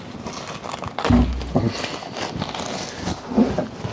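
Plastic wrapping of a compressed bale of wood shavings crinkling and rustling as it is pulled open by hand, with a thump about a second in as the bale is handled.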